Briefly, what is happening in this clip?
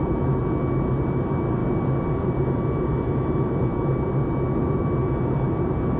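Boeing 737 MAX 8 cabin noise in flight, heard from a window seat: a steady rush of engine and airflow noise from its CFM LEAP-1B engines, with a low hum underneath and a couple of thin, steady whining tones above it.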